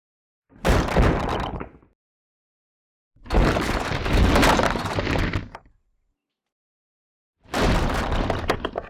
Sound effects > Natural elements and explosions
homemade rock impact explosive sounds 01032026
avalanche, avatar, boulder, caving, concrete, crash, crashing, debris, destroy, destruction, earth, earthquake, elemental, explosive, fall, falling, gravel, hit, impact, rock, rubble, stone